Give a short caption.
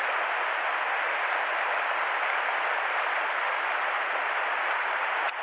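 Mountain stream rushing over rocks in a small riffle.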